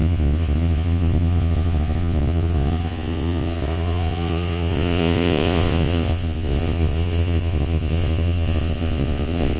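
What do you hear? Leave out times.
Suzuki GSX-R750 motorcycle engine idling steadily.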